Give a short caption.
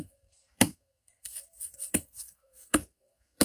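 Hafted stone axe chopping into a thin sapling trunk.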